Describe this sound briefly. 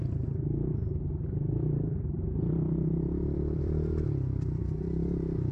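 Small single-cylinder pit bike engine running under the rider, its pitch rising and falling over and over as the throttle is worked on and off.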